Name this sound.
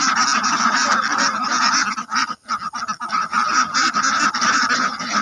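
duck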